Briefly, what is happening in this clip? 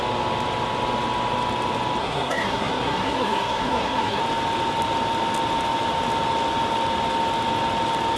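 A saucepan of Coca-Cola at a rolling boil, bubbling steadily as the water boils off, with a faint steady tone underneath.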